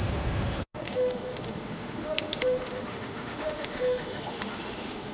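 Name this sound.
insects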